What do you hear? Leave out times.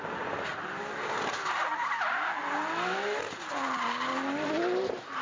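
Nissan Silvia S15 drift car sliding with its tyres squealing. Its engine revs climb and fall over and over.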